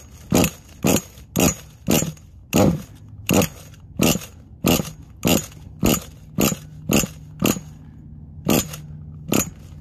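Pull starter of a Losi 8 truggy's .28 nitro engine being yanked over and over, about two short pulls a second, the engine cranking without firing.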